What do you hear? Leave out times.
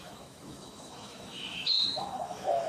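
Birds calling: two quick high chirps that sweep in pitch, and two spells of low, broken cooing.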